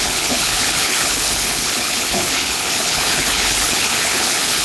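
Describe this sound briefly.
Shell-on tiger prawns sizzling steadily as they fry in a little olive oil in a non-stick pan, turned now and then with a spatula.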